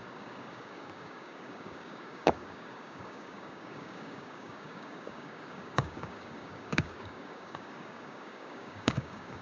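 An axe splitting firewood: four sharp knocking strikes a few seconds apart, some followed by a quick second knock. Under them runs the steady rush of a mountain river.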